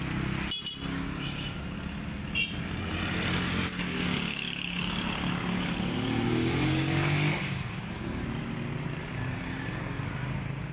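Motorcycle engines running on the road, one growing louder through the middle and passing by, with a brief sharp high sound about two and a half seconds in.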